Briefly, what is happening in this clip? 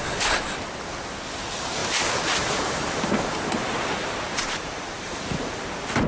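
Keys jangling and small handling clicks.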